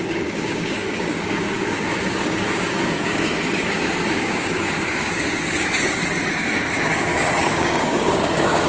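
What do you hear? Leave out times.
A freight train's cars rolling past.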